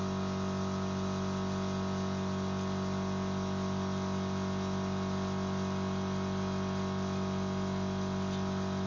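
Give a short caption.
Electric air compressor running steadily with a constant hum as it pumps up its tank.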